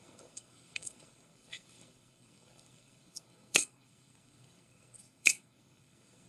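A handful of faint, short clicks and ticks over quiet room tone, with two louder ones about three and a half and five seconds in.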